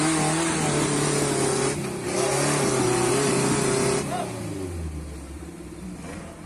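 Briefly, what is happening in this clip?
Off-road 4x4's engine blipping in short revs.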